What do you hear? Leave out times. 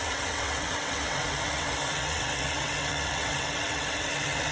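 Handheld blow dryer running steadily: a constant rush of air with a low hum under it.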